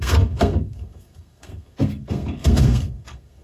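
Sheet-metal motor assembly of an old Broan bathroom exhaust fan knocking and rattling as it is pried and slid out of its ceiling housing. The clatter comes in two bursts, one at the start and another about one and a half seconds in.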